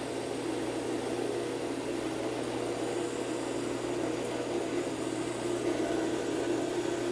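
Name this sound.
band saw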